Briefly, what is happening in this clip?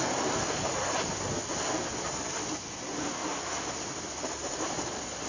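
Garden hose spraying water onto a car's hood and windshield, rinsing off soap: a steady hissing spray.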